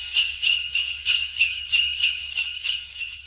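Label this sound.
jingle bells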